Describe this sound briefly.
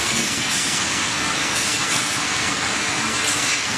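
Automatic veneer peeling machine line running, with a steady, loud machine noise as the peeled veneer is carried over the rollers and conveyor.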